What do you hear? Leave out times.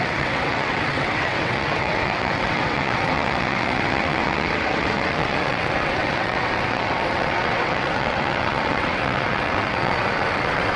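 Engine running steadily with a constant hum, amid the murmur of a walking crowd.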